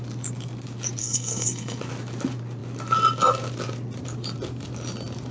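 Clear plastic sleeve crinkling and rustling in short, irregular bursts as it is handled and pulled open.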